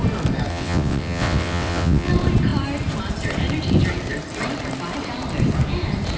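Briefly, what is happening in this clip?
Hoofbeats of a young Quarter Horse filly cantering on soft arena dirt, dull irregular thuds that are loudest as she passes close. A radio talks quietly underneath.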